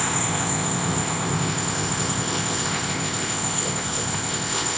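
Steady outdoor background noise: a continuous rushing hiss with a thin, high, steady whine above it.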